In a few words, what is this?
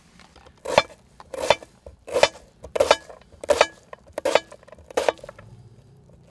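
knocks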